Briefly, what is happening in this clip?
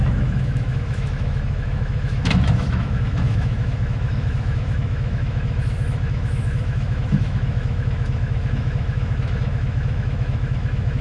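Vehicle engine idling steadily, with a handful of short sharp knocks scattered through.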